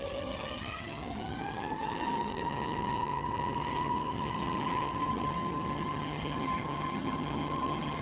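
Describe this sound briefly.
Airbus A320's turbofan engines spooling up to takeoff thrust.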